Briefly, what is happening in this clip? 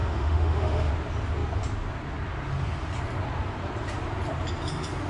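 A steady low rumble throughout, with metallic clicks of keys and door lock hardware being worked.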